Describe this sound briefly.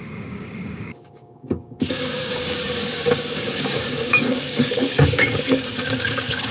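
Cold tap water running hard into a steel sink through a mesh strainer as cooked buckwheat soba noodles are rinsed by hand. Before it, a quieter steady hiss from the pot of noodles boiling on the gas stove.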